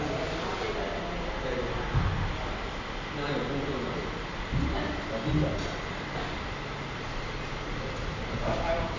Ln., Sec., Xinyi Rd., Da’an Dist. - Exhibition arrangement
Exhibition arrangement, The original staff quarters, The scene turned into art exhibition space